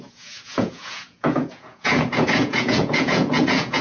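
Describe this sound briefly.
Hand plane shaving the high spots off a cherry board.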